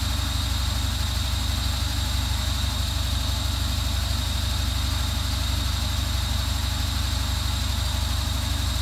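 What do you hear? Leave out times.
Washing machine running with a steady low hum and a constant high-pitched whine, unchanging throughout.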